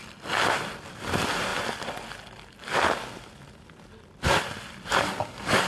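Thin clear plastic bag crinkling as hands scrunch a foam squishy inside it: a run of crackly crumpling strokes, with a short lull a little past the middle.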